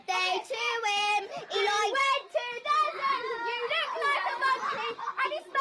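A child singing in a high voice: a string of short held notes at changing pitches.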